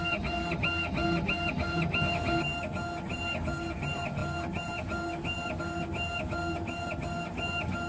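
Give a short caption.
CO2 laser engraving machine raster-engraving: the laser head's drive whines as it shuttles rapidly back and forth.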